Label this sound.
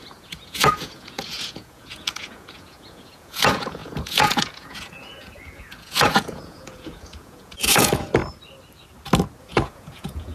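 knocking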